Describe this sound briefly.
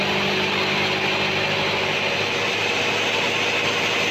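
Band sawmill running, its blade sawing lengthwise through a sengon (albasia) log: a loud, steady mechanical drone with the hiss of the cut.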